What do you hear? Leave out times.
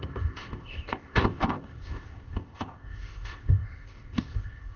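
Scattered clicks and knocks from hands handling wiring, hoses and fittings under a switch panel in an aluminium boat, over a steady low hum.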